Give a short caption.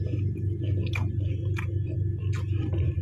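Freezer frost being chewed: scattered crisp crunches and crackles of packed ice breaking between the teeth, over a steady low hum.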